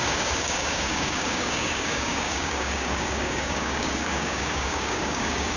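Steady rain falling: an even hiss with a few scattered ticks of drops.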